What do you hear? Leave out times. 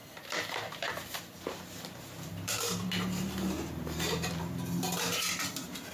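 Thin aluminium camp mug, its aerosol-can aluminium lid and other cans clinking, knocking and scraping together as they are handled and nested into one compact set. Scattered clicks and taps.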